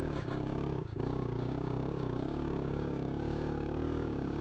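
A pit bike's small single-cylinder engine running hard under load as it climbs a steep dirt hill. Its pitch wavers slightly, with a brief dip about a second in.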